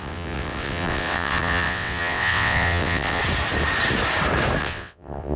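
Jet airliner's engines running with a steady rushing noise and a high whine as it rolls along the runway, with gusty wind buffeting the microphone. About five seconds in the sound cuts off abruptly, and only gusty wind on the microphone follows.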